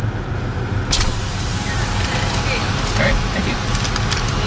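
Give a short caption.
A car's engine idling with a steady low rumble heard from inside the cabin.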